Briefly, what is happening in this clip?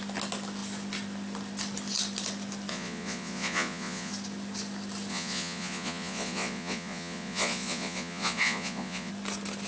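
Origami paper being folded and creased by hand: scattered crisp crackles and rustles at irregular moments, over a steady low hum.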